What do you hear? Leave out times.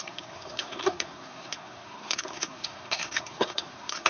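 Steel bolts, nuts and washers clinking and rattling as they are handled and fitted into painted steel power-hammer parts on a steel workbench: many short metallic knocks and clicks, irregular and closely spaced.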